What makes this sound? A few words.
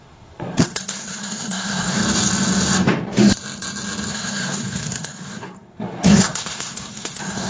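welder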